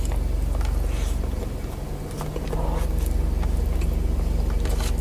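Steady low hum of a car's idling engine, heard from inside the closed cabin, with faint wet chewing and finger-eating ticks over it.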